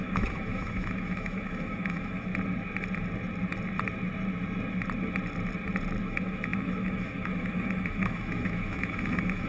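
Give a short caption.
A vehicle driving steadily along a street, heard from a camera mounted low on it.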